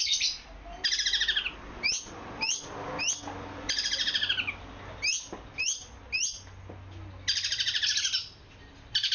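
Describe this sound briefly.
Caged long-tailed shrike (cendet) singing loudly, imitating the common flameback woodpecker (pelatuk bawang): a series of sharp falling whistles.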